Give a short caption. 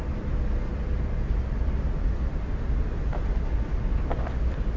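Steady low rumble of city ambience, like distant traffic.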